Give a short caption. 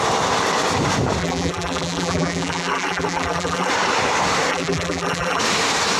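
An express train passing close alongside a moving suburban local train: a steady rush of coaches going by, with wheel clatter over the rail joints.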